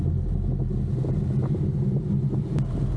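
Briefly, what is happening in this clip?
Harley-Davidson Street Glide Special's V-twin engine running at low speed, a steady low rumble, inside an underground parking garage for most of it.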